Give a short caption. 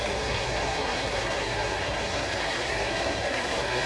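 Canadian National manifest freight train rolling past: a steady, loud rumble of freight cars and wheels on the rails.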